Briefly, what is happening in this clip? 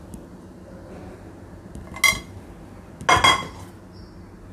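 Stainless steel kitchen utensils clinking.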